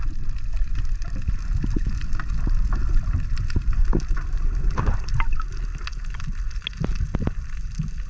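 Muffled underwater sound heard through a camera housing while diving: water rushing and gurgling past, with scattered sharp clicks and crackles. It eases off for the last few seconds.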